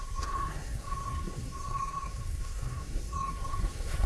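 A faint, steady high-pitched whine with a few short breaks, over a low rumble.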